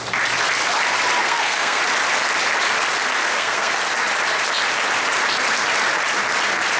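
Audience applauding, with clapping breaking out about half a second in and holding steady.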